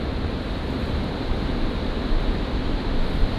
Lüdao Township, Taitung County - Inside the cave
Inside the cave, Sound of the waves